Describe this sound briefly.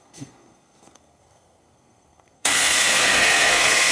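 Scrapes and knocks of a metal exhaust manifold being moved on a workbench.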